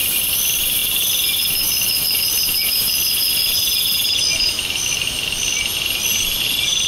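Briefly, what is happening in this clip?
Night insects, crickets, chirping and trilling steadily in even repeating pulses.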